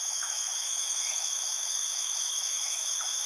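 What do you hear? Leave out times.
Steady, high-pitched chorus of insects such as crickets, several continuous shrill bands at different pitches.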